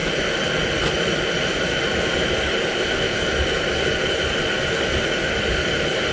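Steady hiss with a faint, steady high-pitched whine and a low rumble underneath, with no distinct events: the quiet ambience inside an ice-fishing shelter.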